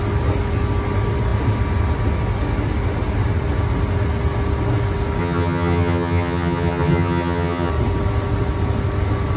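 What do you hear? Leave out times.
Meitetsu electric commuter train running, heard from inside the car: a steady low rumble with a faint steady hum of tones above it.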